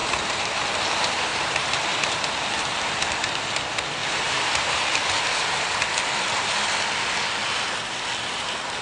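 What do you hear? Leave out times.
A 00-scale model train running along the track past the camera, giving a steady rushing rattle of wheels on rail.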